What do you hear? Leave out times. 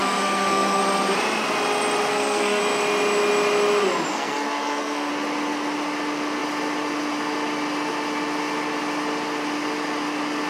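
A motor running steadily with a whine. Its pitch wavers briefly a few times.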